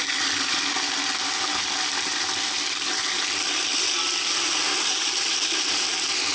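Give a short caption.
Fried onions sizzling faintly in ghee in an aluminium pot.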